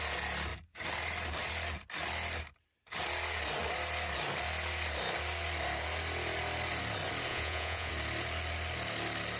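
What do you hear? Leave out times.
DeWalt reciprocating saw cutting through a hot tub's ribbed flexible PVC pipe.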